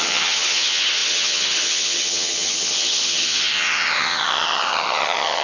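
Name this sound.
model jet engine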